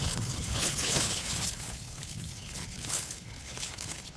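Myoga leaves rustling and crinkling as they are pushed aside by hand and brush against the camera, loudest about a second in.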